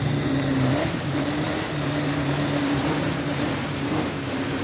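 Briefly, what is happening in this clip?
Drag-racing pickup truck idling.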